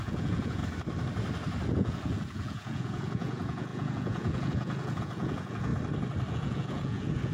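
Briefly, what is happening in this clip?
Engine of the vehicle carrying the camera running steadily while it drives along a rain-soaked road, over a continuous hiss of tyres on the wet surface.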